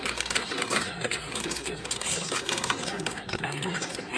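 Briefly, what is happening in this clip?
Zuick Z2S-400 twin-shaft shredder, a 15 horsepower machine, chewing a plastic car bumper: rapid, irregular cracking and snapping of the plastic between the cutters over a steady motor hum.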